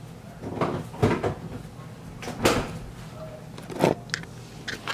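Several separate knocks and thuds: a plastic milk jug put back on a refrigerator shelf and the refrigerator door shut, then bumps of the camera being picked up. A steady low hum runs underneath.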